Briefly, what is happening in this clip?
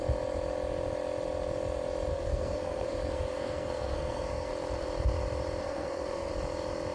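Air compressor running steadily with a constant whine, pressurising the air-cannon launcher of a compressed-air rocket.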